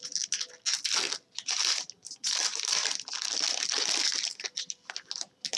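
A Topps baseball card pack's foil wrapper being torn open and crinkled by hand: a run of irregular crackles, densest in the middle, before the card stack is pulled out.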